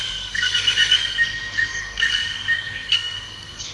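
Birds chirping in a run of short, high, repeated notes that grow fainter toward the end.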